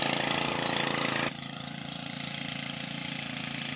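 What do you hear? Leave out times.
Kisankraft KK IC 100P power weeder's engine running steadily as the machine works between cotton rows.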